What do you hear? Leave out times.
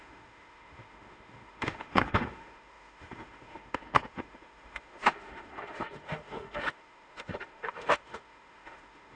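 Irregular knocks, clicks and rustling as a nightstand and table lamp are handled and set in place.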